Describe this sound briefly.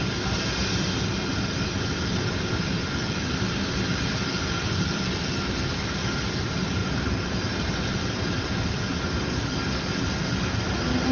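Steady jet turbine noise from aircraft running on the apron: a continuous rush with a high, even whine that does not change.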